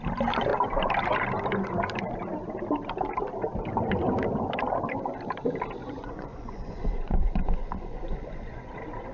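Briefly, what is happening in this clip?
Underwater sound of a scuba dive.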